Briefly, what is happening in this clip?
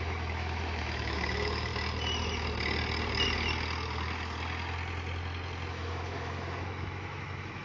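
Diesel engine of heavy earthmoving machinery running steadily with a low, even drone.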